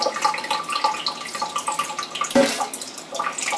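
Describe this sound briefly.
Tap water running in a thin stream into a stainless steel sink.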